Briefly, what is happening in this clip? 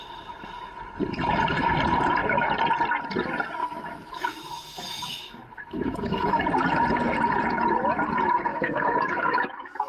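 Scuba diver breathing through a regulator underwater: short hissing inhalations through the demand valve alternate with longer rumbling bursts of exhaled bubbles, about five breaths.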